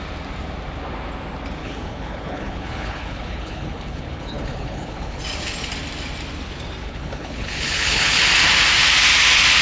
Charleroi, België - Scrap Metal Grapple
Crane grabbing scrap metal off of boat, into the factory hall